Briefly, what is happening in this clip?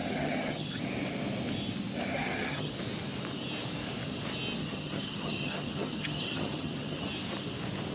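Steady chirring of crickets and other insects, pulsing in a high band.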